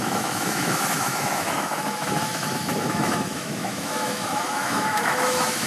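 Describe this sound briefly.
Steam locomotive No. 745 moving slowly at close range, hissing steam, with a few heavy knocks along the way.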